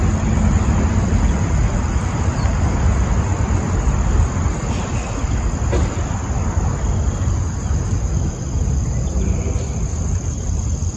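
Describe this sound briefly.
Crickets chirping in a steady, high-pitched chorus over a low rumble.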